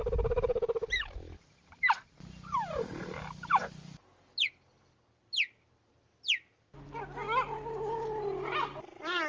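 Cheetah vocalising in a run of short clips: a held call, falling yelps, then three short, high, falling chirps about a second apart, and a wavering, stuttering call near the end.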